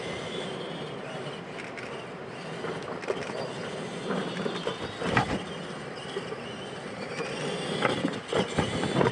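R/C monster trucks racing on a dirt track: motors whining, rising and falling in pitch as the drivers work the throttle, with tyres on dirt and sharp knocks and clatter from the trucks hitting ramps and the ground, one loud knock about halfway through and a cluster of them near the end.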